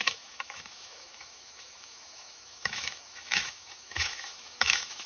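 Scattered short scrapes and knocks: a couple near the start, then several about a second apart in the second half.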